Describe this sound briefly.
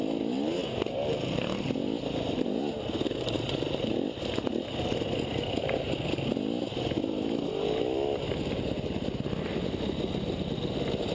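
Enduro dirt bike engine under way off-road, its revs rising and falling again and again with the throttle, with some clatter from the bike over rough ground.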